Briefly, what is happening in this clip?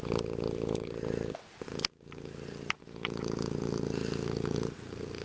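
Domestic cat purring steadily, close against the microphone.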